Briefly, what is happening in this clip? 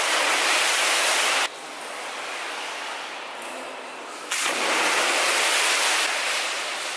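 Steady rushing and splashing of pool water, its level jumping up and down abruptly several times.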